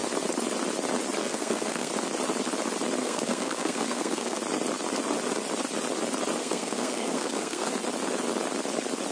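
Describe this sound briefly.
Heavy monsoon rain heard from under an umbrella.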